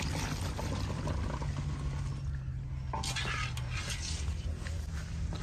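Wet water chestnuts poured from a large metal cooking pot into a jute sack, a rustling, clattering pour, with a knock on the pot rim and a louder rush of nuts about three seconds in.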